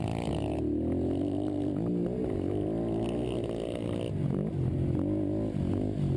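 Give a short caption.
Yamaha TT-R125's single-cylinder four-stroke engine heard up close from the bike as it is ridden, its pitch rising and falling with the throttle and gear changes.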